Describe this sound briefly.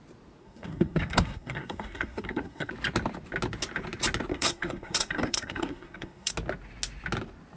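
Hand screwdriver working the screws of a Volkswagen Golf Mk5's plastic engine undertray: rapid, irregular clicking and light rattling.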